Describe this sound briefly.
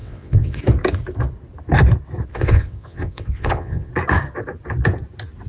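Light metallic clicks and scrapes of a pick working the pins in the keyway of a drilled Ultion 3-star euro cylinder.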